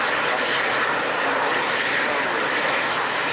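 Emirates Airbus A380-861's four Engine Alliance GP7270 turbofans running at taxi power, a steady jet rush.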